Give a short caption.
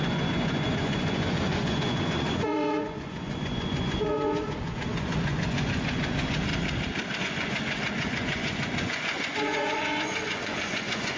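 ALCo diesel locomotive hauling a passenger train over a bridge, its engine running and the wheels clattering throughout.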